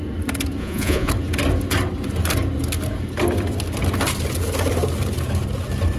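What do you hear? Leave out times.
WEIMA WL 6 I wood chipper's rotor running with a steady low hum while it chews old planks into chips, with irregular sharp cracks and snaps as the wood breaks.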